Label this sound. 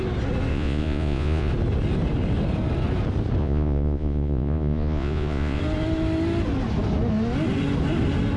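drift car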